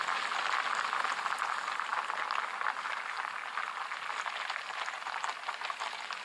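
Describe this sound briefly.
Tyres of a 2019 Kia K900 hissing and crackling on wet asphalt as the car drives away, fading steadily.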